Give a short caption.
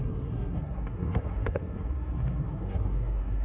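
Steady low road and engine rumble inside a moving car's cabin.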